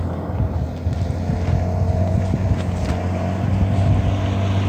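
A steady low engine hum, even and unbroken, with a faint higher tone over it.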